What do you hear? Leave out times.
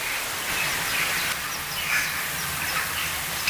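Birds calling.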